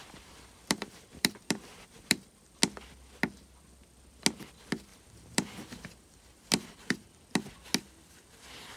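A brief rustle, then a series of about fifteen sharp taps at irregular intervals, each short and clean.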